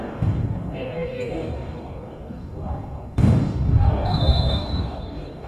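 Volleyball rally in a large echoing gym: the ball struck with sharp smacks, the loudest about three seconds in, amid players' and spectators' shouts.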